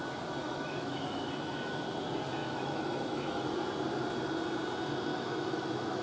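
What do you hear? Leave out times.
Over-40-year-old Kung Hsing blown-film plastic extrusion line running.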